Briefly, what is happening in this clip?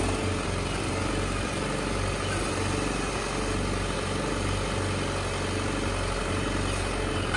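John Deere 2555 tractor's four-cylinder diesel engine running steadily while its front loader and bale squeeze clamp and lift a plastic-wrapped round bale.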